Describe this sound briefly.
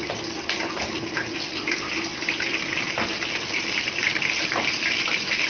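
Chicken pieces deep-frying in hot oil in a wok.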